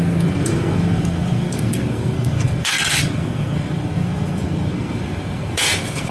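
Metal carburetor parts and a screwdriver clinking against a shallow metal parts pan while a motorcycle carburetor's top cover is unscrewed and taken off: one loud clatter about two and a half seconds in and three quick clinks near the end, over a steady low hum.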